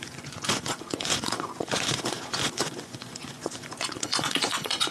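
Chewing of soft banana slices: wet mouth smacks and small clicks. Near the end comes a quick run of rapid crinkling clicks.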